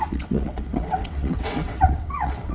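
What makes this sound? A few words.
puppy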